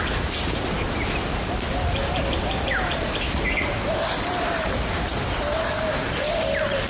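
Birds calling: a short, arching low note repeated every second or so, with a few quick falling whistles over a steady background hiss. A brief rustle about four seconds in.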